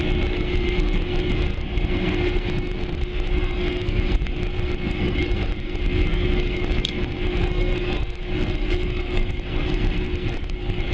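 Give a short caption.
Boeing 767-300ER cabin noise while taxiing: the jet engines' steady whine, with a constant low hum and a high tone, over a steady rumble and hiss.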